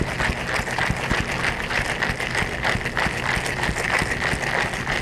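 Ice rattling inside a towel-wrapped cocktail shaker shaken hard in a rapid, even rhythm: the wet shake with ice for a Ramos Gin Fizz.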